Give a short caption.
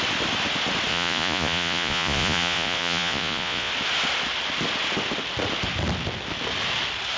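Dense barrage of aerial fireworks: a continuous crackling hiss of many bursting shells.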